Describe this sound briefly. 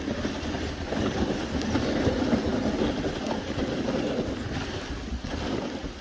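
Dog sled gliding over snow behind a husky team: a steady rushing noise from the runners, mixed with wind on the microphone.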